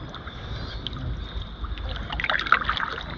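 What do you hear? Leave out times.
Kayak paddle strokes in calm river water.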